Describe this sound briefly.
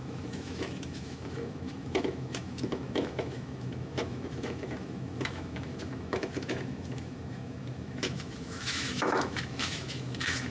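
Small clicks and taps of needle-nose pliers and a solid-core wire being worked on a copper-clad circuit board.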